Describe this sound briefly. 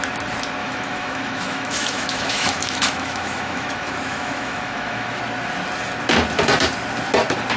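Plastic lid being set onto a small plastic enclosure and clicked shut.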